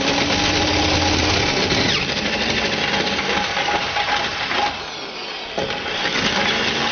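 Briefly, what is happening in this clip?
Electric drill boring a 1-inch hole through a steel pickup-truck frame, the motor running steadily under load.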